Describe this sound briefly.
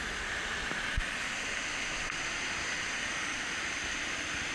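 Stream water heard through a camera dipping in and out of a shallow pool.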